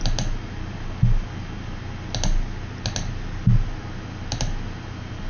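A few sharp computer mouse clicks, about four, irregularly spaced, over faint room tone.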